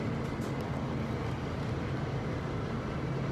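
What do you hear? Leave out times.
New York City subway car running, heard from inside the car: a steady rumble with a low hum.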